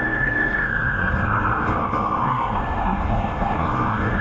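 Emergency vehicle siren wailing: the pitch rises, holds, slides slowly down over about three seconds, then starts climbing again near the end.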